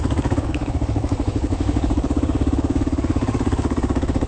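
Kawasaki KLR 650's single-cylinder four-stroke engine running steadily at a constant pitch, its exhaust pulsing in a fast, even beat.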